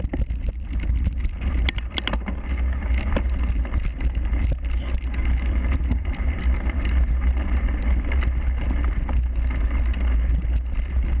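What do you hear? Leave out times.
Steady low wind rumble on an action camera's microphone as a cyclocross bike is ridden fast over bumpy grass and mud, with occasional knocks and rattles from the bike.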